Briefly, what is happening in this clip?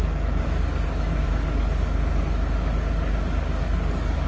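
LS tractor's diesel engine running under load with its front-mounted Couture snowblower blowing snow, heard from inside the cab as a steady low drone with a thin whine on top.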